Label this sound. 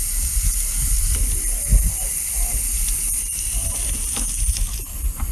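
water spray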